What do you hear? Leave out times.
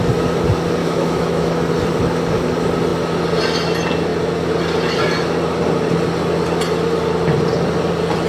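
Heel cutting machine running: a steady machine hum under a dense cutting hiss.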